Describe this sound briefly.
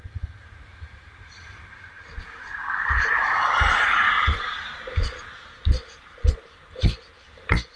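Skateboard rolling on asphalt.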